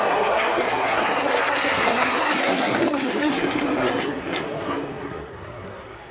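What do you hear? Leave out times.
Eurofighter Typhoon's twin EJ200 turbofan engines roaring as the jet passes overhead.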